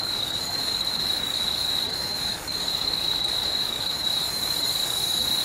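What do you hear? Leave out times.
Crickets chirping in a continuous high-pitched chorus, with a few faint clicks.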